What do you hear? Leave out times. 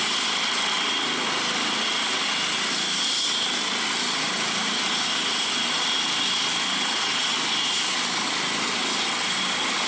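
Eurocopter EC135 rescue helicopter running on the ground with its rotor turning: steady turbine whine over rotor noise.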